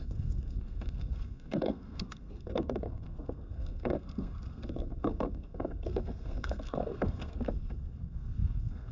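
Scattered short clicks and knocks of a small black sea bass being unhooked and handled by hand, one sharper knock about one and a half seconds in, over a steady low rumble.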